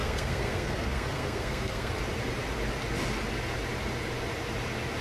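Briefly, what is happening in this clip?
Steady hum of factory machinery.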